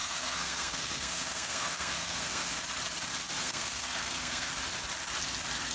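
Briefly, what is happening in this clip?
Hose water spraying steadily against a boat's fiberglass hull and splashing into the water below, an even hiss and patter, with a faint low hum underneath.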